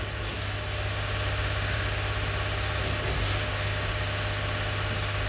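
Steady kitchen background noise: a constant low hum with an even hiss over it, unchanging throughout.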